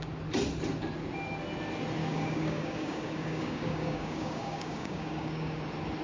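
Jakarta MRT train and underground station ambience: a steady electrical hum, with a sharp clunk about half a second in as the train's sliding doors open.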